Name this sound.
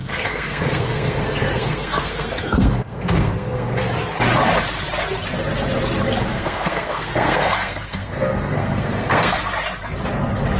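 washing machine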